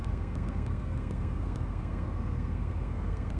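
A steady low background rumble with a few faint clicks, in a pause between spoken sentences.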